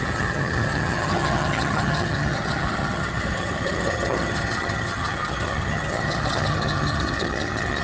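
HO-scale Athearn Genesis MP15AC model diesel locomotive running on track: a steady electric-motor hum and whine with the rolling of its wheels, and a few faint clicks.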